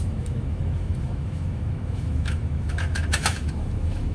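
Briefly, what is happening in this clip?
Scattered light clicks and taps of plastic and metal printer parts being handled and worked with a screwdriver inside an opened HP LaserJet M26a laser printer, at the laser scanner unit and its flat cable.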